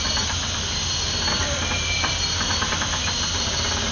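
Insects trilling steadily at a high pitch over a low, steady rumble.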